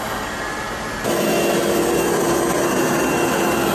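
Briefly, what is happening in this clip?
360 S10 robot vacuum cleaner running, its suction stepped up from quiet mode through the higher settings.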